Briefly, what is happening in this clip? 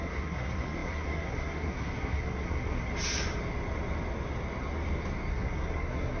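Steady low rumble of marine engines alongside a ship's hull, with water churning at the waterline and a faint steady whine.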